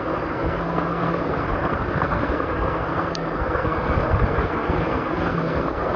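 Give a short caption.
Riding a Philodo fat-tyre electric bike over a dirt trail: wind rushing over the microphone, with a steady rumble from the tyres and ride.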